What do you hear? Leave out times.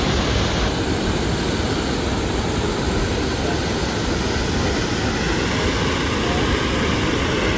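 Crescent Falls on the Bighorn River: the waterfall's steady rush of falling water, loud and unbroken.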